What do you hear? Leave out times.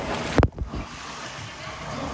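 Pool water sloshing and splashing as a child is let go and swims.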